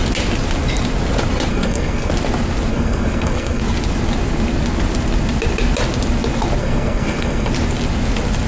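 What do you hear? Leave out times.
Beaten egg frying with a steady sizzle on a steel flat-top griddle, broken by sharp irregular clicks and taps of metal bench scrapers striking and scraping the griddle plate as the omelet sheet is spread and rolled.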